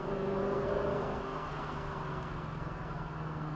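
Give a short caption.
A vehicle's engine under way, revving up and easing off again and again, each pull rising in pitch, with short breaks between the pulls, over steady road noise.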